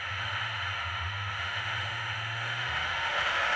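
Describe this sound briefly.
Rotax Mini Max kart's two-stroke single-cylinder engine running on track.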